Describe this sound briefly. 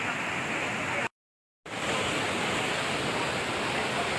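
Rushing floodwater of a swollen waterfall stream: a steady, loud rush of water.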